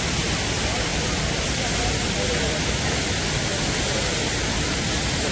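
Steady rushing of a waterfall: an even wash of falling-water noise that does not change.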